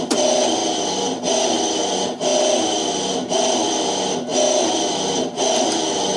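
Washing machine motor running its agitation cycle with the drive belt off, stopping and starting again about once a second, with a loud, horrible grinding noise: the technician blames it on the fallen belt and a worn motor bearing that needs replacing.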